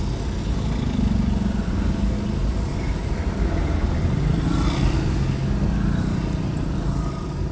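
Steady low vehicle engine and road rumble, with a brief swell of hiss about four to five seconds in.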